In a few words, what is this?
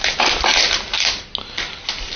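foil wrapper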